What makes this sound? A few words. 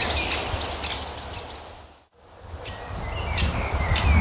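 woodpecker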